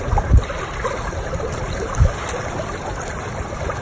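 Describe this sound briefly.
Steady rushing of running water.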